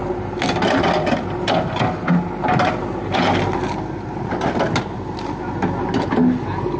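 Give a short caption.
JCB backhoe loader's diesel engine running under load while its rear bucket digs into soil and tree roots, with repeated irregular knocks and clatter from the bucket and arm.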